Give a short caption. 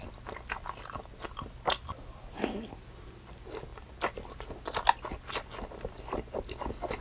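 Close-miked eating of Korean fried snack food: crisp bites and chewing, with irregular crunches and mouth clicks.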